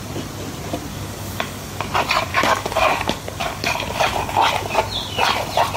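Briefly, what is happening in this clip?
Liquid laundry detergent glugging and splashing out of a jug's spout into a plastic cup.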